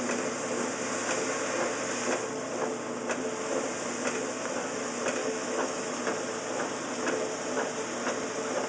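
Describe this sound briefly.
1969 Wards by Norge washing machine running in its wash cycle: the drive motor hums steadily, with a rapid, regular clicking.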